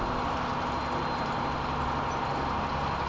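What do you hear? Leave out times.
Small narrow-gauge diesel switcher locomotive running.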